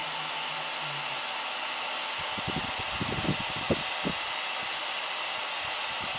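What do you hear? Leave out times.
Dyson Air Multiplier bladeless fan base running with its loop removed: the motor and impeller inside the base give a steady, even rush of air out of the open top.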